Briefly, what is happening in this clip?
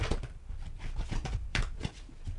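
A tarot deck being shuffled by hand: a quick, irregular run of card flicks and rustles.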